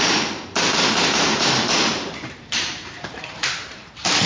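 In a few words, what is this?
airsoft pistol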